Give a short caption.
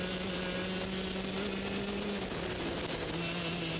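Rotax DD2 kart's 125 cc two-stroke engine running at racing speed, heard from the driver's helmet camera.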